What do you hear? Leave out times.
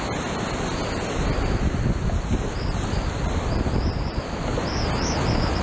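Whitewater rapids of a high-running creek rushing loudly all around a kayak, heard from right on the boat.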